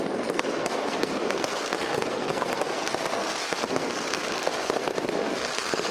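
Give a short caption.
Cake fireworks firing.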